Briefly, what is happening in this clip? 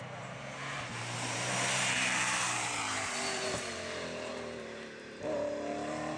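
Hillclimb race cars driven hard uphill, engines revving up and dropping back with each gear change.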